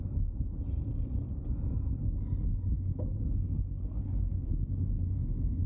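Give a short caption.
Wind rumbling on the microphone of a camera riding on a moving bicycle.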